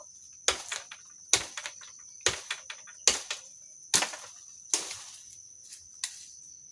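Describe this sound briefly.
Woody plant stalks being cut and snapped in undergrowth.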